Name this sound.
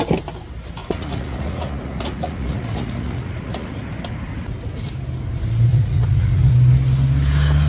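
engine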